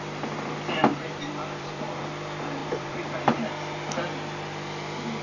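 Steady low electric hum of running aquarium equipment. Two sharp clicks stand out, about half a second in and about three seconds in.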